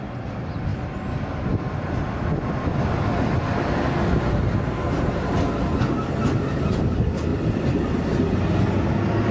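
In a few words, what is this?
track machine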